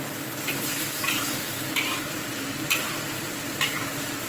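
Metal spatula stirring and scraping chicken and bell peppers around a black wok, a stroke about once a second, over the steady sizzle of the frying.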